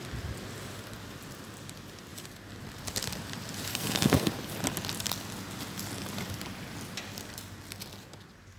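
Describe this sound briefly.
Rain pattering, a dense crackle of small drops.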